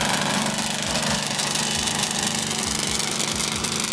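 Racing cars and motorcycles idling as they roll slowly past, a steady engine sound with no revving.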